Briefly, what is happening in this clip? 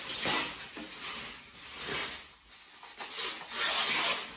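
Plastic and foam packaging wrap rustling in irregular bursts as it is pulled off an acoustic guitar.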